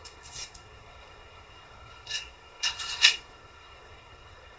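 Small steel tool parts, a threaded stud, spacers and a nut, clinking together as they are handled and fitted through a spherical bearing. A few light metallic clicks, the loudest cluster about three seconds in with a brief ring.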